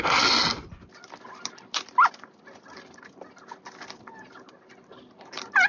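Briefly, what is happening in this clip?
A small white dog whining.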